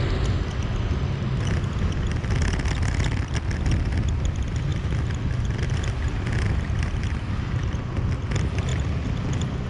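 Steady low rumble of a motorbike ride: engine and road noise with wind buffeting the microphone.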